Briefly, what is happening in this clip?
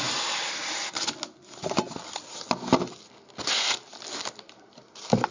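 A cardboard shipping box being unpacked: flaps opened and packing paper rustled, crumpled and torn in irregular bursts.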